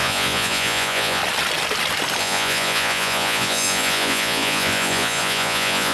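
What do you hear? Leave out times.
A train running on the rails.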